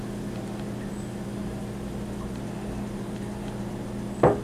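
Steady low hum of kitchen room tone. About four and a half seconds in, two quick knocks of glass dishware are heard as the emptied glass mixing bowl is handled over the glass baking dish.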